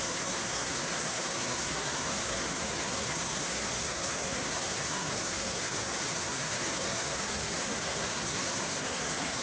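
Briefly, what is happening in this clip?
Horsetail Falls plunging into its pool: a steady, unbroken rush of falling water.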